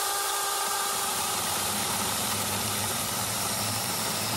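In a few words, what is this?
chainsaw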